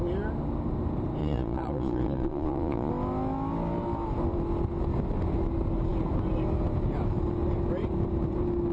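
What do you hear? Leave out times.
Lamborghini engine heard from inside the cabin, running hard on track, its pitch climbing in two bursts of acceleration, with a short dip in loudness where it eases off between them.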